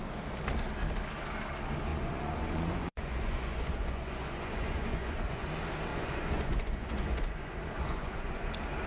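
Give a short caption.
Fiat Panda's small petrol engine running as the car drives through town, heard from inside the cabin, its pitch stepping up and down with speed and gear changes.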